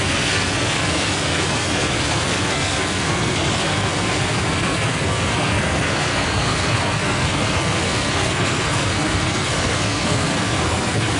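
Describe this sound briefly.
A long freight train of hopper wagons rolling past close by: a steady, loud rolling noise of steel wheels on the rails.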